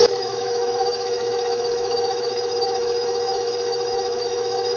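A brief loud sound at the very start, then a KitchenAid stand mixer's motor running steadily with a constant whine, driving its spiralizer attachment.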